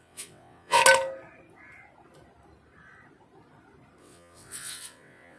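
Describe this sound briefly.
Raw crabs being broken apart and cleaned against metal cookware.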